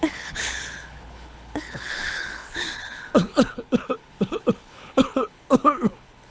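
A thump just after the start, a couple of breaths, then a man coughing in a run of short, sharp coughs from about three and a half seconds in.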